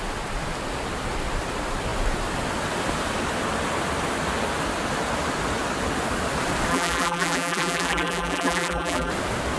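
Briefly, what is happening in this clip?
A rocky mountain river rushing over boulders and small cascades: a steady hiss of flowing water.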